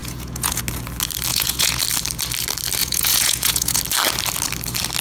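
A sticker pack wrapper being torn open and crinkled by hand: a dense run of sharp crackles that starts about half a second in and is loudest near the end.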